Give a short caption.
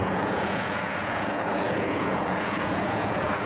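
Lockheed Martin F-22 Raptor's twin Pratt & Whitney F119 turbofans as it flies a display overhead: continuous loud jet noise.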